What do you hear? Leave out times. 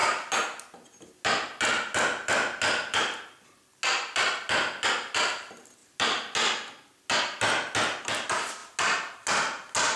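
Carver's mallet striking a gouge that is cutting into limewood.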